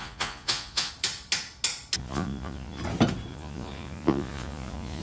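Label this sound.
hammer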